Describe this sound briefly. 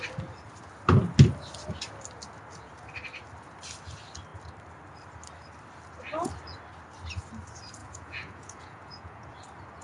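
A herd of guinea pigs giving short squealing calls amid scattered knocks and clatter of food and containers being handled.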